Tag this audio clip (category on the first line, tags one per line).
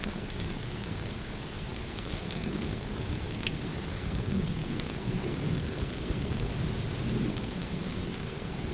Soundscapes > Nature
crackle
burning